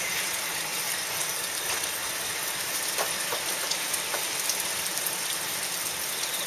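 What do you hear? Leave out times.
Steady rain falling on the tracks and platform: an even hiss with scattered drop ticks.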